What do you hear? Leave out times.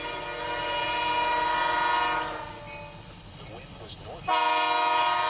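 Diesel freight locomotive's air horn sounding a steady multi-note chord in long blasts for a grade crossing.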